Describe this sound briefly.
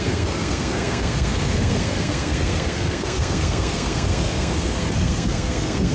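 Hurricane wind and torrential rain: a steady, loud rushing noise, with low buffeting from gusts hitting the microphone that swells and fades.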